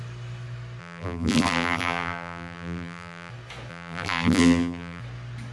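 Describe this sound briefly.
Workshop handling noise: a series of clunks and knocks as a bucket and parts are set down and moved about on an old Bobcat skid-steer loader.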